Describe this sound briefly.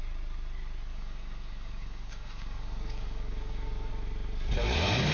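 Kia Sonet 1.2-litre four-cylinder petrol engine heard at the exhaust, starting up and idling steadily.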